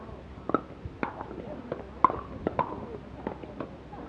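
Pickleball paddles striking a plastic pickleball in a rally, about ten sharp pocks at an irregular, quickening pace.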